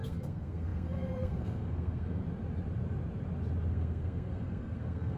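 Mercedes-Benz Citaro city bus running, a steady low rumble, with a short high tone sounding briefly about a second in.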